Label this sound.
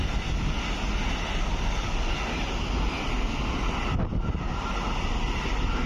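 freight train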